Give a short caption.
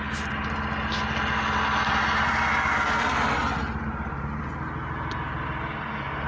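Vehicle noise heard from inside the cabin: a steady engine hum.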